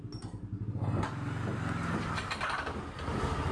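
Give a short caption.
Honda automatic scooter engine running with the CVT cover off, the drive belt and rear pulley spinning on a freshly replaced rear pulley bearing.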